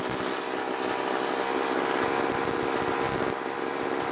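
Tasco TF-820 Pro backpack sprayer's small two-stroke engine running steadily at a fast, even idle, firing cleanly the way it should when it is running well.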